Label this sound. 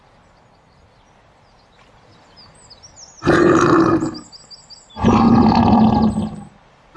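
lion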